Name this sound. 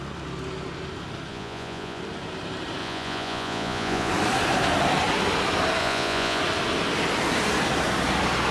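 vehicle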